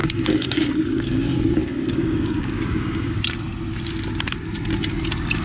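A steady low rumble with scattered light clicks and scrapes from freshly caught fish wriggling in a clay pot.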